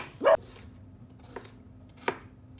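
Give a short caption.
Knife chopping carrots on a wooden cutting board: scattered single knocks, some sharper than others.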